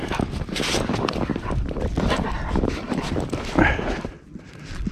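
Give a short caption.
A dog playing in fresh snow right at the microphone: irregular crunching and scuffling of snow.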